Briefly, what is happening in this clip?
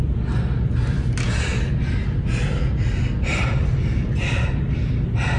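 A man breathing hard in quick gasps, winded from exertion.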